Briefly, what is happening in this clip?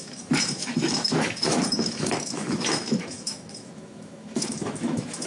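A small Bichon-type dog chasing and snapping at soap bubbles, its breathing and mouth noises coming in irregular spurts with short lulls between, while its metal collar tag jingles as it darts about.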